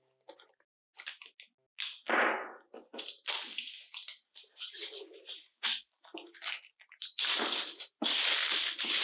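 A metal square cake frame handled on a wooden board with a few clicks and knocks, one sharper than the rest, then aluminium foil crinkled and scrunched as it is pressed and folded around the frame's base, the crinkling dense and continuous through the second half.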